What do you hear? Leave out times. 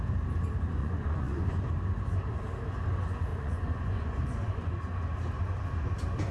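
Tram running along its tracks, heard from inside the car.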